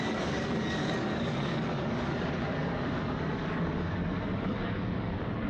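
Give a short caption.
Airbus Beluga A300-600ST taking off, its two General Electric CF6-80C2 turbofans at takeoff thrust.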